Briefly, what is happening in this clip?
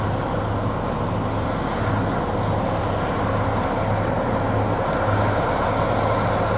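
New Holland CR9040 combine harvesting soybeans and unloading into a grain cart, with the New Holland T7 tractor pulling alongside, making a steady, even machinery drone.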